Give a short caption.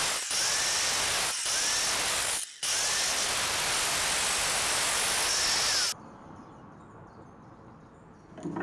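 Angle grinder cutting a thin copper sheet clamped in a bench vise.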